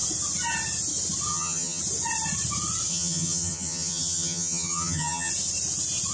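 Compressed-air spray gun hissing steadily as it sprays HS clear coat, with short chirps repeating every second or two behind it.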